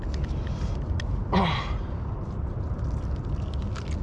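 Steady low rumble with a few faint clicks, and a short grunt from a man about one and a half seconds in, falling in pitch.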